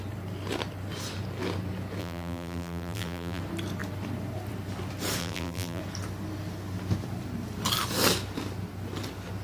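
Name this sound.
chewing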